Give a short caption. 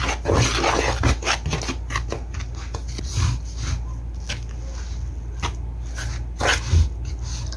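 Metal spoon stirring flour, oil and beaten egg in a plastic mixing bowl: soft scraping and crunching with scattered clicks of the spoon against the bowl.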